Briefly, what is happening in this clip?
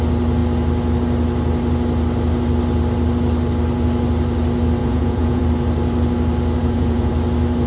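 Old top-loading washing machine running a duvet load: a steady, unchanging motor hum with a whirring noise over it.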